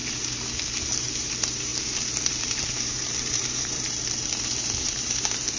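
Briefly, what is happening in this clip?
Chopped carrot and broccoli sizzling in hot oil in a frying pan: a steady high hiss full of small crackles.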